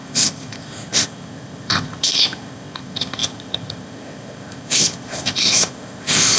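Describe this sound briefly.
Irregular metallic clinks, taps and a rattling scrape of steel starter-motor parts being handled. A Bendix drive pinion is worked on its shaft with a steel rod to free its lock.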